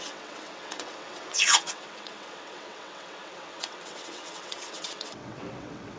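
Tamiya masking tape being applied to a plastic model: one brief, loud rip of tape about one and a half seconds in, among faint taps and scratches of fingers and a hobby blade working the tape down.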